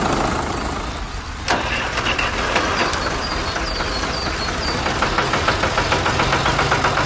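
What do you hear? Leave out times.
Steady rain hiss.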